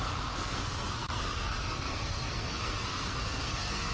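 Steady outdoor background noise, an even rushing hiss with no distinct events.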